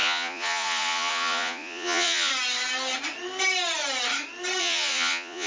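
Small handheld rotary tool grinding rusty sheet-steel floor pan to clean off an old repair. It makes a high whine that dips and rises in pitch over and over as the bit is pressed onto the metal, in runs of about a second with short pauses between.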